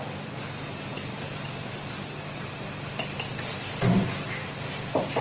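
Kitchen utensils knocking against a glass mixing bowl: a few faint clicks and one louder sharp knock about four seconds in, with a smaller one near the end.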